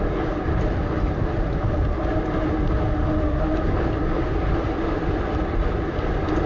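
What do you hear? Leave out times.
Mountain bike riding noise: a steady hum from the knobby tyres rolling on pavement over a continuous low rumble of wind on the action camera.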